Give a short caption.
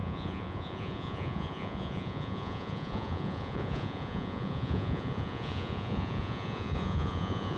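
Melbourne D1-class Combino tram running along street rails amid road traffic.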